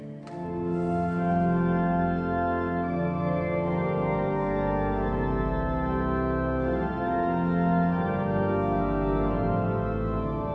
Saint Havel Church
Founded in the 13th century it was one of the four Old Town parish churches. It was an important centre of the reformation movement and Jan Hus and Jan of Nepomuk also preached here. In the chapel, there is a tomb of the well-known Bohemian Baroque artist Karel Škréta. Since the middle ages Pragues best-known market has been held in Havelská Street
Prague, Czech Republic, January 2011